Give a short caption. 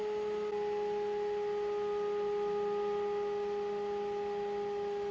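Electric radiator cooling fan, set up as a sucker fan, running at a steady speed: a continuous humming whine from its motor and blades.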